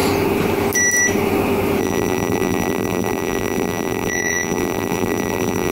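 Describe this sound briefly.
Multimeter continuity tester beeping as its probes touch points on the headset's mic circuit board. There are four beeps.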